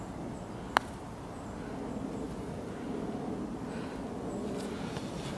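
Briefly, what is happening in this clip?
Golf club striking a golf ball.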